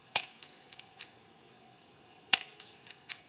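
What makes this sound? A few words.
airsoft pistol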